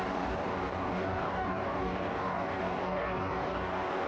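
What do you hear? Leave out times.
1973 Cessna A185F's six-cylinder Continental IO-520 engine and propeller at takeoff power as the plane climbs away, a steady drone slowly fading.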